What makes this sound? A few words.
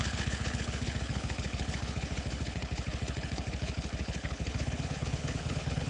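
motorcycle engine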